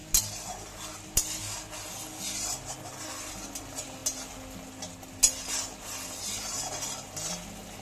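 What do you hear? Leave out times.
A steel ladle stirs a spiced masala frying in a black iron kadai. The paste sizzles in the oil while the ladle scrapes around the pan, with about eight sharp clacks of metal on metal. These are the spice powders being fried into the masala, before the water goes in.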